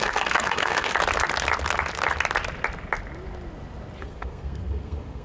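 An audience clapping, the claps thinning out and stopping about two and a half seconds in.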